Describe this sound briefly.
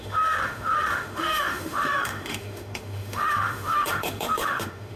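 A crow cawing repeatedly, about ten short caws in twos and threes.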